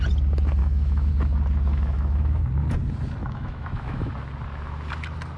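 A van's engine running close by, a steady low hum that shifts pitch about two and a half seconds in and then slowly fades, with scattered short clicks.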